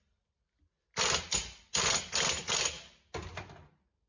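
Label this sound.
ball joint press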